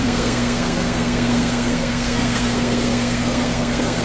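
Steady low electric hum with a hiss, the running noise of fish-room equipment: aquarium pumps and filtration.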